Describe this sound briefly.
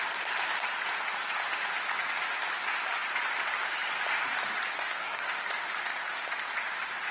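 Congregation applauding.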